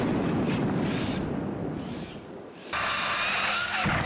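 A 30 Degree North RC short course truck running. For about the first three seconds there is a fast, low rattling. Then the motor revs up with a rising whine, and a sharp knock comes about four seconds in.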